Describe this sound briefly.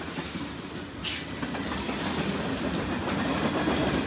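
Freight train tank cars rolling past close by: a heavy steel-wheel rumble on the rails with repeated high squeals from the wheels.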